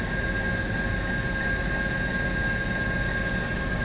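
Diesel locomotive engine idling: a steady hum and rumble with a thin, constant high whine over it.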